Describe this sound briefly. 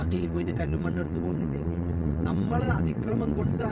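Steady road and engine rumble inside a moving car's cabin.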